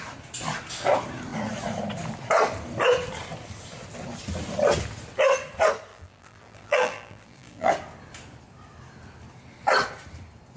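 Puppies play-barking while they wrestle: about ten short, sharp barks at uneven gaps.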